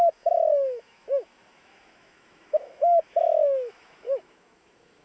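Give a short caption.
Spotted dove cooing: a short phrase of four or five notes.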